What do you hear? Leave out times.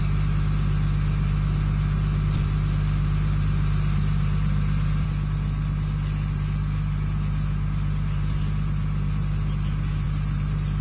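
Vehicle engines idling steadily with a low, even hum.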